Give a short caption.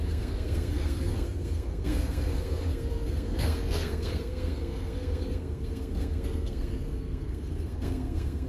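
Tatra KT4D articulated tram running along the line, heard from on board.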